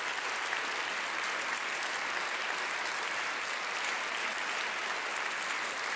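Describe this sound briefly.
Audience applauding steadily: sustained, even hand-clapping from a large concert audience.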